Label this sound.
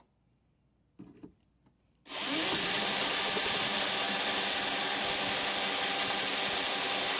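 cordless drill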